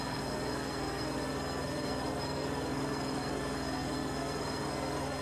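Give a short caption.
Electrolux EWF9042R7WB front-loading washing machine spinning steadily with a light load: an even motor whine with a low drum hum, holding one speed throughout.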